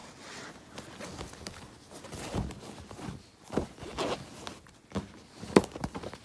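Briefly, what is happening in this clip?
A canvas tote bag being handled: fabric rustling with irregular soft knocks and taps.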